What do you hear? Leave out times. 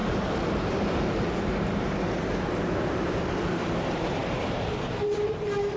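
Diesel engine of a Union Pacific GP38N locomotive running steadily as the engine and its tank cars move slowly along the track.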